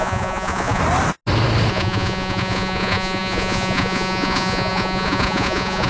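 JASDF UH-60J rescue helicopter's twin turbine engines and rotor running steadily with a low hum as it lifts off and hovers low over the airfield. The sound cuts out completely for an instant about a second in.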